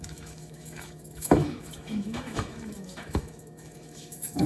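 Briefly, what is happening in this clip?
Spoon stirring a thick ground-chicken, cream cheese and chopped green pepper mixture in a glass baking dish: irregular knocks and scrapes of the spoon against the glass with soft wet squishing.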